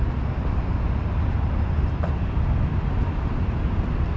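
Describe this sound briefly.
City street traffic.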